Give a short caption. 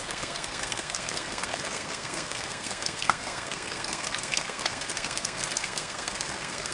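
Steady rain sound.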